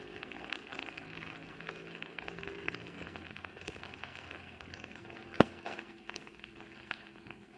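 Rain dripping and pattering in scattered, irregular drops, with one sharper, louder drip about two thirds of the way through.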